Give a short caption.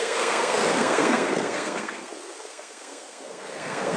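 Ocean surf.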